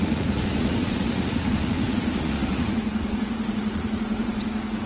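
A steady low hum in the room, with a couple of faint light clicks about four seconds in as plastic Lego Technic parts are turned by hand.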